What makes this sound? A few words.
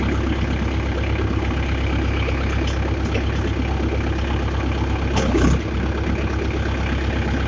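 backhoe engine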